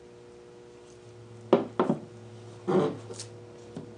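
Knocks from a stretched canvas's wooden frame bumping the plastic-covered table as it is tilted: two sharp knocks close together, then a duller bump about a second later and a small tick near the end, over a faint steady hum.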